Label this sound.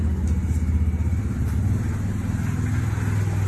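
engine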